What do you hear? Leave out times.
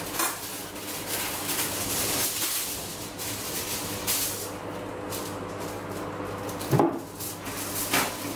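A spatula scraping and clattering against a metal cooking pot as seasoned potato wedges are stirred and tipped out onto a foil-lined baking tray, irregular knocks and scrapes throughout. The pot rings briefly a couple of times.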